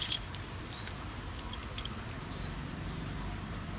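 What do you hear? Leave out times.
Clear plastic packaging crinkling in bursts of crackles as metal scope rings are unwrapped and handled.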